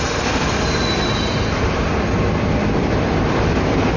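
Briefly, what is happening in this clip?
R62A subway train at the platform: a two-note falling door chime.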